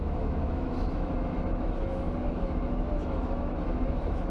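Yuchai diesel engine of a front-end loader running steadily under way, with a steady whine that wavers a little in pitch over the low engine rumble. The engine is running normally after its fuel injection pump was serviced and refitted.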